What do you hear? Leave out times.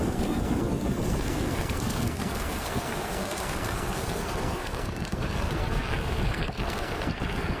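River water flowing steadily: a constant, even rush of water with an uneven low rumble underneath.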